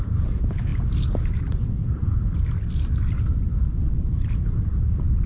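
Wind buffeting the microphone: a steady low noise, with a few faint soft rustles.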